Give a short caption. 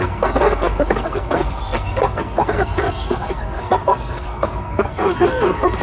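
Hens clucking close up.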